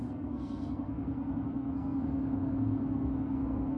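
Steady car cabin noise: a low rumble of road and engine with a constant hum, heard from inside a car. Two brief soft hisses come in the first second.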